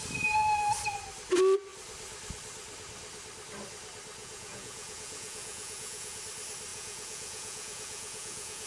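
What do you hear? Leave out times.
Two narrow-gauge steam locomotives double-heading a train pulling away.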